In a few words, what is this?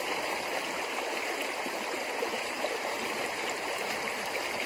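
stream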